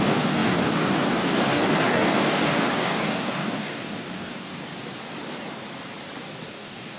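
Ocean surf: whitewater from a broken wave rushing through the shallows toward the beach. It is loudest at first and eases to a softer wash about three and a half seconds in.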